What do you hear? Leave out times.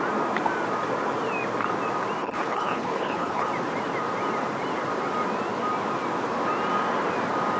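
Steady outdoor background noise with small birds chirping many times over it, and a faint steady high-pitched tone that comes and goes.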